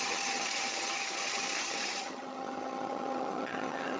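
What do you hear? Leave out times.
Lincoln MIG-PAK 10 wire-feed welder arc crackling steadily as a bead is run along a steel beam, with a few brief breaks.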